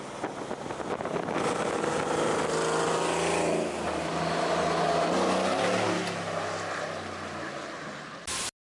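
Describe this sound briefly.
Chevy prerunner pickup truck's engine accelerating.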